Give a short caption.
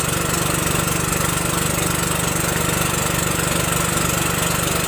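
Engine of a wooden river boat running steadily while the boat travels, an even drone that holds the same pitch and level throughout.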